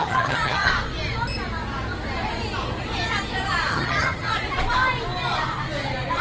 Sec., Jianguo S. Rd., Da'an Dist. - Walking on the road
Traffic noise, Building site, Go into the convenience store, Pupils
25 June 2015, ~16:00